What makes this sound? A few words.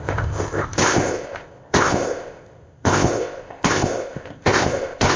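rifle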